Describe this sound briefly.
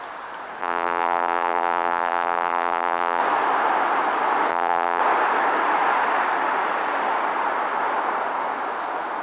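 Woodland ambience recorded on a camcorder: a faint even hiss with faint, regularly repeating high ticks.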